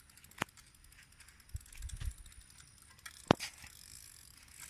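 Spinning reel being cranked on a fishing rod, a fine, quick ticking, with a sharp click about half a second in and a louder click a little past halfway, and a few low handling thumps in between.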